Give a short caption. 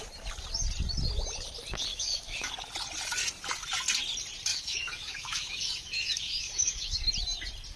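Shallow pond water splashing and sloshing as someone wades and hauls in a fishing line by hand, with birds chirping in the background.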